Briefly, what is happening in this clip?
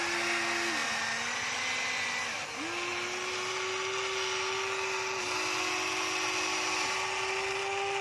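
Electric motors of a toy-scale RC excavator whining as the boom, arm and bucket work. The pitch steps up and down as different functions start and stop.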